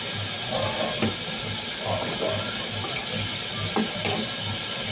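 Spatula stirring squid and string beans in a metal wok: scrapes and a few sharp clinks of the utensil against the pan, over the steady hiss of the food simmering in its sauce. A faint low pulse repeats about three times a second underneath.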